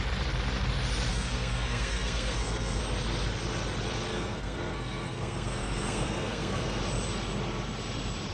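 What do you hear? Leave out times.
Helicopter hovering low as it comes in to land: the rotor beats low and steady under the whine of its turbine engines.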